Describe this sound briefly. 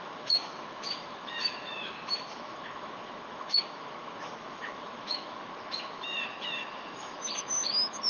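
Wild birdsong.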